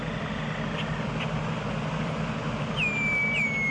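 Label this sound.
red-winged blackbird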